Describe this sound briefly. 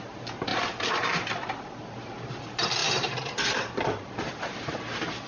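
Dishes and kitchen items clattering as they are handled and set down, in several short bursts.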